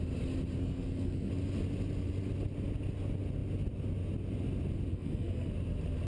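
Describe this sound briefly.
Yamaha motorcycle engine running steadily at cruising speed, with wind rushing over the microphone.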